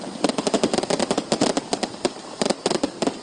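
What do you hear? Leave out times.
Close-range fireworks display: aerial shells bursting with a dense, almost unbroken run of sharp cracks and bangs from crackling stars.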